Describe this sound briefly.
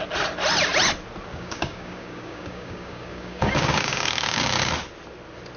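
Cordless drill driving screws through a blue plastic electrical outlet box into a wooden stud.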